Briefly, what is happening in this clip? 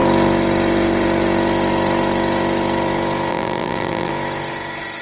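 Small milling machine running.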